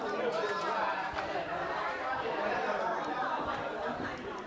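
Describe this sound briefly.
Several people talking at once: overlapping conversation and chatter, with no single voice standing out.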